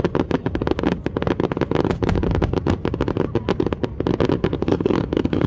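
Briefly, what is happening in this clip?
Aerial fireworks going off in a dense, unbroken barrage.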